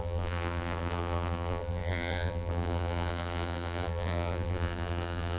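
A person blowing by mouth onto wet acrylic paint to push it across the canvas in a Dutch pour: several long blows of a second or more, with short breaks to draw breath between them.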